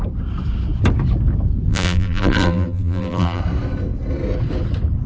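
Wind rumbling on the microphone, with a few sharp clicks and scrapes from handling a hooked fish over a landing net. The loudest click comes about one and a half seconds in.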